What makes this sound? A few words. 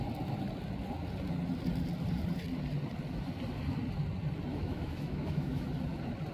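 motorboat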